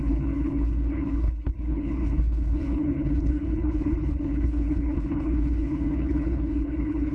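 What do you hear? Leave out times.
Steady road noise of a fast mountain-road descent: a heavy rumble of wind and tyres.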